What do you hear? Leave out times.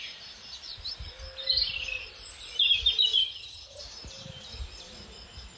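Outdoor garden birdsong: assorted small birds chirping and twittering.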